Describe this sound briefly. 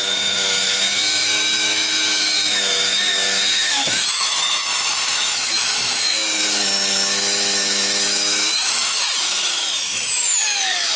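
4.5-inch angle grinder with a wire wheel spinning up and scrubbing rust off a steel axe head.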